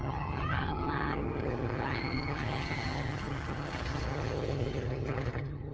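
Steel roller coaster train running fast along the track, a heavy steady rush of wind on the microphone with the train's low rumble. Riders scream briefly near the start and again about one and a half seconds in.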